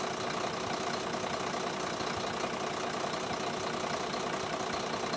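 A vehicle engine idling steadily, an even rumble with a hiss over it.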